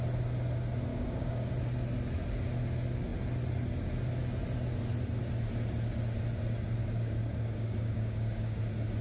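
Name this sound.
aircraft engine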